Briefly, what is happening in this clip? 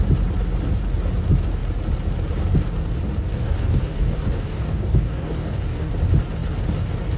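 Heavy rain hitting a car's windshield and roof, heard from inside the cabin, with scattered sharp drop ticks over the steady low rumble of the car running slowly in traffic.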